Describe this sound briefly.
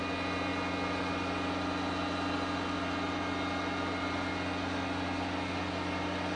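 Tracked diamond core drill running steadily while drilling, its 260 HP Cummins QSB6.7 diesel engine holding a constant speed with a steady low hum.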